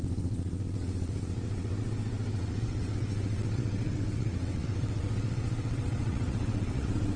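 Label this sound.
motorcycle engine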